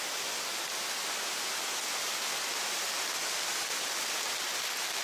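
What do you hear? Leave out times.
Steady outdoor forest ambience: an even hiss.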